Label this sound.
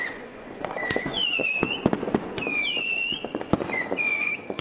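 fireworks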